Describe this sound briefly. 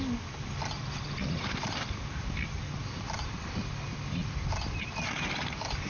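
A ridden horse moving over grass: soft, irregular hoofbeats, with small birds chirping and a faint steady high whine.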